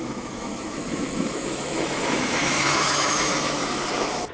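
Model train running on the layout: a steady motor hum under whirring wheel and track noise, growing louder over the last two seconds as it comes closer, then cutting off suddenly near the end.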